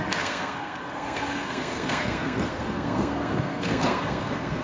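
Ice hockey play heard close to the rink: skate blades scraping across the ice, with several sharp clacks of sticks, puck or boards over a steady arena hiss.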